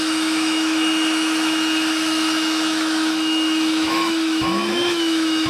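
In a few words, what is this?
vacuum cleaner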